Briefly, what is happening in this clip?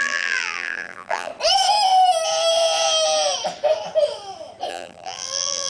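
A young child crying, in several long high-pitched wails with short breaks between them, each wail falling in pitch as it ends.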